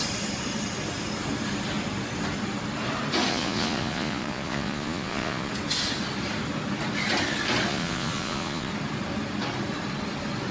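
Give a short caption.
Steady factory machinery noise around a radiator leak-test water tank, with several short hissing bursts, typical of compressed air from the test hose, and water splashing as a radiator core is handled in and lifted from the tank.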